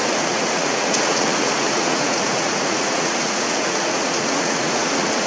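Steady rain falling on wet paving and plants, an even hiss.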